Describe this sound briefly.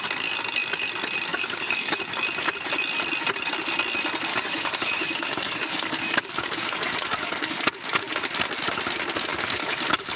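Several vintage stationary engines with heavy flywheels running together, a busy overlapping clatter of firing beats and valve gear.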